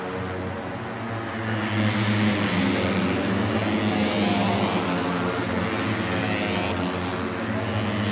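Moto3 racing motorcycles' single-cylinder 250cc four-stroke engines at high revs, with several rising whines as bikes accelerate through the gears over a steady low drone.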